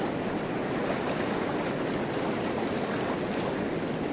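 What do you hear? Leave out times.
Steady rush and lapping of the Uruguay River's fast-flowing water at the bank.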